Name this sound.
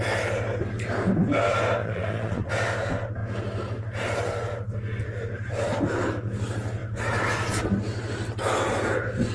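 breathing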